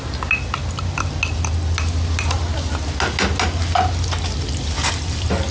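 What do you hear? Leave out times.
Butter melting with a faint sizzle in a little hot oil in a nonstick frying pan, while a wooden spatula scrapes and taps against a small ceramic bowl and the pan in a series of sharp clicks. A steady low hum runs underneath.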